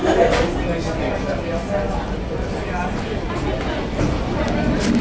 Chick-fil-a in Boone, North Carolina